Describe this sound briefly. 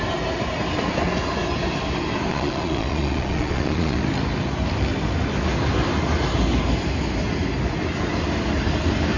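Freight train cars rolling past at trackside: a loud, steady rumble of steel wheels on the rails, with the clatter of wheels over the track.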